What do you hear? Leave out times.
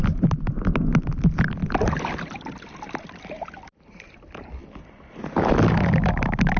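Sea water sloshing and gurgling close to the microphone, with many small knocks.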